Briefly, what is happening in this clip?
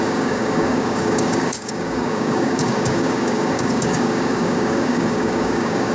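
Computer keyboard typing: scattered sharp key clicks in a few short runs over a steady background hum.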